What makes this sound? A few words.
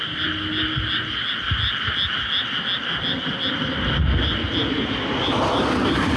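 frogs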